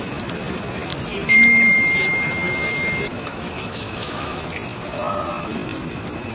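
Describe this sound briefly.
Crickets chirping in a steady, fast pulsing trill.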